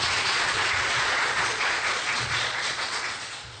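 Audience applauding in a lecture hall, a dense patter of clapping that dies away near the end.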